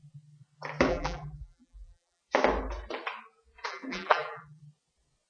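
Whiteboard duster wiped across the board in three short rubbing strokes, each under a second, with short pauses between.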